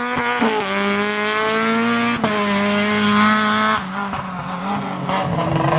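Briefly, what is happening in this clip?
Peugeot 206 rally car's engine revving hard as it passes, its pitch climbing and dropping back at several upshifts.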